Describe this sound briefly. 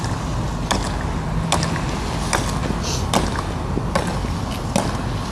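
Two Tomb Guard soldiers marching in step in hard-soled dress shoes with metal heel taps on a wet stone plaza.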